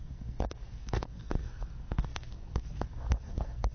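Steady low hum of an airliner cabin, with irregular sharp clicks and taps scattered through it, about one every quarter to half second.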